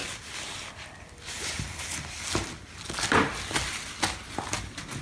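Fluffy slime being squished and kneaded by hand on a paper-covered tabletop: soft, irregular crackling and small pops, with one sharper click a little past halfway.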